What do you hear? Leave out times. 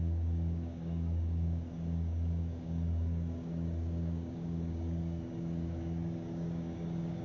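Antonov An-24's twin turboprop engines and propellers heard from inside the cockpit in cruise.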